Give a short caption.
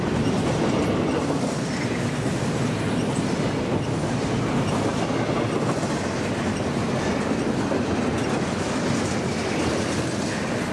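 Double-stack container cars of a freight train rolling past close by: loud, steady rumble and clatter of steel wheels running on the rails.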